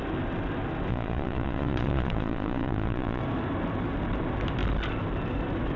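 Steady road and engine noise of a moving car, loud and harsh through a dashcam's microphone, with a few short clicks about two and four and a half seconds in.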